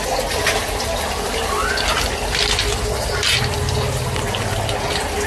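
Water from a garden wall fountain splashing and trickling steadily into its basin. A few knocks from the camera being handled come around the middle, the loudest about three and a half seconds in, as a hand grabs the phone.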